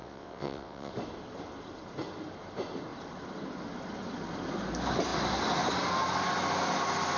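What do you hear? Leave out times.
Class 158 diesel multiple unit pulling away and passing close by, its underfloor diesel engines running under load with a high whine that rises in pitch as it gathers speed. The whine drops in pitch and the sound fades as the unit goes by. There are light wheel clicks on the track early on.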